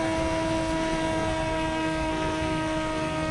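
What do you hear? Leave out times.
Motor and propeller of a radio-controlled model airplane heard from a camera on board.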